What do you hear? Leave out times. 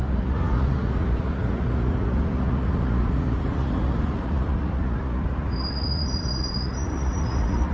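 City street traffic: a steady wash of passing cars.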